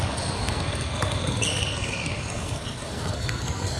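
Many basketballs dribbled at once on a hardwood gym floor: a continuous, overlapping patter of bounces echoing in a large hall, with a few short high squeaks about two seconds in.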